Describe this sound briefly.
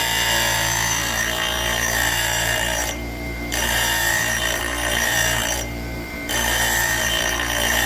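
Bench grinder running with a drill bit in a sharpening jig held against the wheel: a harsh grinding over a steady motor hum.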